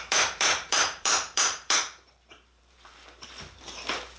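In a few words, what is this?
hammer and chisel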